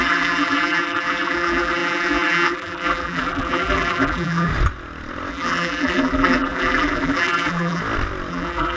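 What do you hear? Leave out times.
Honda 450R four-stroke single-cylinder engine being ridden hard on a dirt motocross track, revving up and falling off again and again through the corners and straights. Heard from a helmet camera, with wind rush and clattering from the bumps.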